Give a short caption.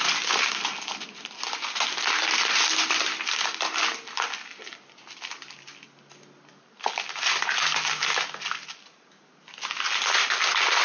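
Strips of thin plastic diamond-painting drill packets crinkling as they are handled, in five bursts separated by short pauses.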